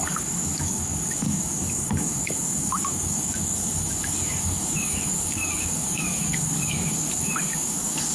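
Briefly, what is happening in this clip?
Kayak paddling on calm water.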